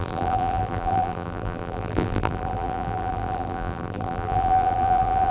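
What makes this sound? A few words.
whine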